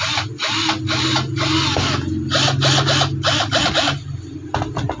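Ozito cordless drill's motor run in short trigger pulses, spinning up and back down about ten times in quick succession and stopping about four seconds in, with a few clicks near the end. The drill is running on a converted battery pack.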